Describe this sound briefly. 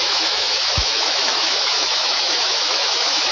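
Steady rushing noise of running water.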